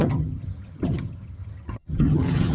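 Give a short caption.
Irregular knocks, clatter and scraping from handling a collapsible wire crab pot and live mud crabs on the floor of an aluminium dinghy.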